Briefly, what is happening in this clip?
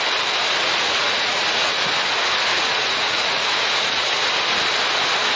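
Steady rushing wind noise over a motorcycle-mounted action camera while riding, an even hiss with a faint thin high tone and almost no engine note.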